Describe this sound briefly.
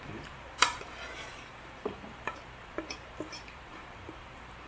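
Metal cutlery clinking and scraping against dinner plates while eating, a scattering of short clicks.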